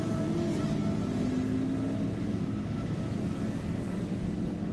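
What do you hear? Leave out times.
Gas string trimmer engine running, its pitch rising and falling as it is throttled while cutting grass.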